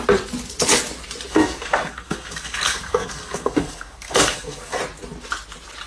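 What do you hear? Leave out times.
Small cardboard boxes being handled and sealed with packing tape.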